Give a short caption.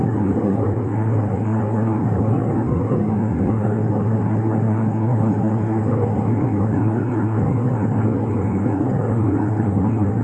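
Diamond DA42 twin-engine aircraft's engines and propellers droning steadily, heard inside the cabin on approach. It is a constant hum with a few low steady tones and no change in power.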